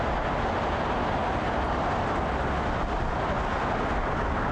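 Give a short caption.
Airbus A350's Rolls-Royce Trent XWB jet engines running as the airliner taxis onto the runway.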